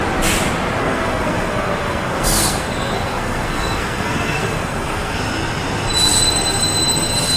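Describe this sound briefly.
Street traffic running.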